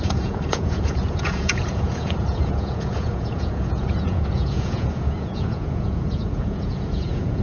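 Steady low outdoor rumble, with one sharp click under a second in and a fainter click about a second later.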